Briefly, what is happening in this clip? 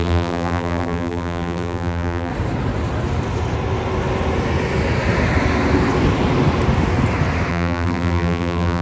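A car passes by.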